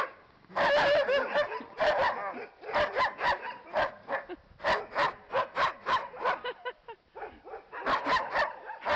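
A team of harnessed sled dogs (huskies) barking and yipping together: several dogs overlap about half a second in, then quick repeated barks follow, a few a second, with a short lull near the end.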